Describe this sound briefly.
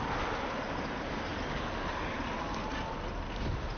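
Road traffic heard from a moving bicycle, over a steady low rumble of wind and road noise. Vehicles swell past and fade a few times.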